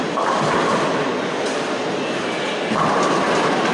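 Bowling alley din: balls rolling down the lanes and pins crashing, with a sudden clatter just after the start and a louder one about three seconds in.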